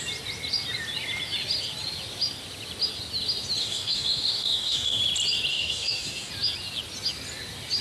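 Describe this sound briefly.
A dense chorus of small birds chirping and twittering, many quick high chirps overlapping without pause, over a faint steady background hiss.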